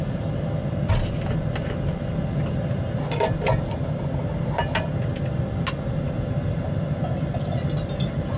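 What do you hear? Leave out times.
Metal camping cook pot clinking and knocking as it is opened and handled, with about half a dozen sharp clinks.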